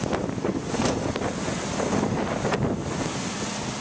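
Wind buffeting a handheld camera's microphone, a rough, steady rumble and hiss. A few sharp knocks, likely from handling, come through about a third of a second in, around a second in and near three seconds in.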